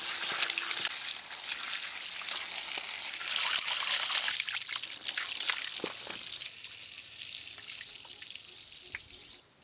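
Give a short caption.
Running water pouring and splashing over vegetables in a bamboo basket as they are washed by hand.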